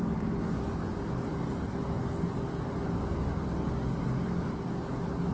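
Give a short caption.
Steady low background rumble with a constant hum through it.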